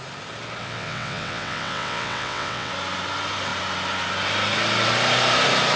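Suzuki SJ413's 1.3-litre four-cylinder petrol engine running under load as the jeep drives up a slippery snow-covered hill, growing steadily louder as it comes closer.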